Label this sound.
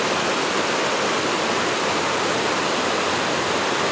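stream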